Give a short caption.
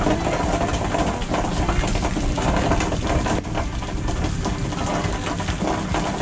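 Heavy rain falling steadily in a thunderstorm: a dense patter with a low wind rumble on the microphone.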